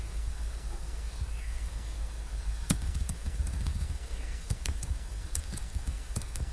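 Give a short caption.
Computer keyboard keys clicking now and then over a steady low hum.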